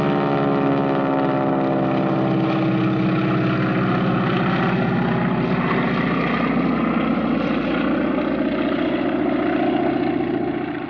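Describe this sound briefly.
Piston engines of several propeller-driven aerobatic planes flying in formation, a loud drone whose pitch sweeps as they pass overhead.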